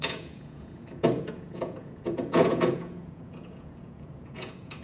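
Clicks, knocks and rattles of metal parts against a metal electrical enclosure as a thermostat is fitted through the hole in its top and its panel nut is put on by hand. A handful of sharp knocks, the busiest run about two and a half to three seconds in, with lighter clicks near the end.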